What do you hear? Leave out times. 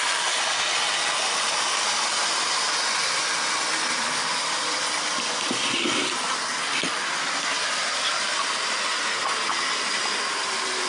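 Model railway trains running round the layout.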